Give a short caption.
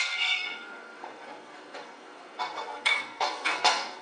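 Metal parts clanking and clinking with a ringing note.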